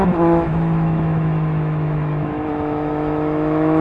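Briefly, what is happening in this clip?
Triumph Street Triple S three-cylinder engine through an SC Project SC1-R slip-on exhaust with its dB killer fitted, on the move.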